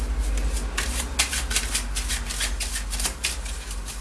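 A deck of cards shuffled by hand: a quick, irregular run of soft card snaps and flicks, over a low steady hum.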